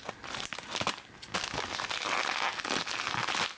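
A plastic shipping bag crinkling and rustling as it is cut open with scissors, with many short clicks among the rustle, busiest in the second half.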